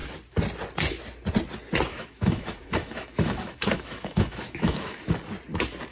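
A child doing jumping jacks on gym mats: feet landing in a steady rhythm about twice a second, with a sharper smack on every other beat, about once a second.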